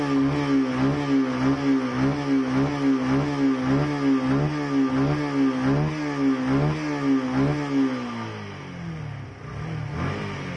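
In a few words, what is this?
motorcycle engine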